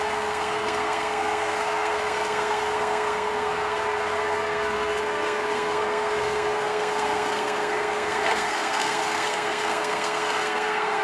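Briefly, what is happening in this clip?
MarshMaster tracked amphibious machine running steadily as it moves along the water's edge.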